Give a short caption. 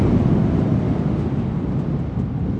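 CFMoto 800NK's 799cc parallel-twin engine at full throttle.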